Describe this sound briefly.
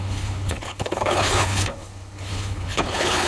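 Metal roof rake scraping and dragging heavy, wet snow off a pickup truck's roof and bed: a rough rasping broken by several sharp knocks as the rake hits the truck. A steady low hum runs underneath.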